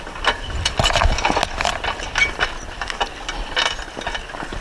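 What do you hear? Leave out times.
Raleigh Ascent mountain bike rattling and clattering as it rolls over a rough dirt track, with irregular knocks from bumps.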